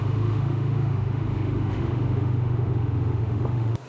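A vehicle engine running steadily while moving along at an even speed: a low, constant drone that cuts off suddenly at the end.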